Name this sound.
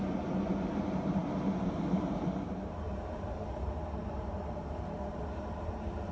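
hammer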